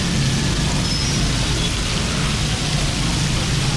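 Steady low engine rumble of road traffic, with an even hiss above it.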